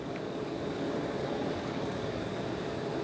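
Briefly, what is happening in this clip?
Cabin noise of an Embraer 190 jet taxiing after landing.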